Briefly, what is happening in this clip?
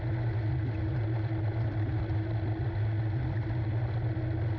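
A 360 winged sprint car's V8 engine running steadily at speed, heard from an onboard camera in the cockpit.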